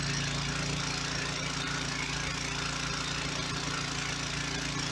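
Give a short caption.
Home-built pressure washer's small engine running steadily.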